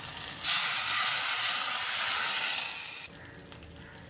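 Hot ghee tempering of mustard seeds, cumin, red chilies and curry leaves sizzling as it is poured into a pot of rasam. The sizzle jumps louder about half a second in, then falls to a fainter hiss about three seconds in.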